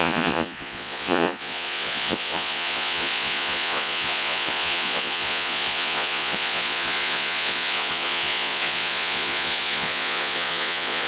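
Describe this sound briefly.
Pork neck steaks and vegetables sizzling on a hot grill pan, a steady frying hiss with fine crackles.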